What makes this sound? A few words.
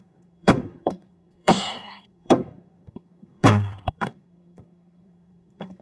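axe strike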